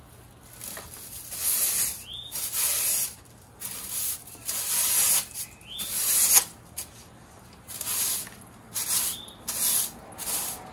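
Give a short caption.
Straw broom sweeping loose potting soil across wooden deck boards.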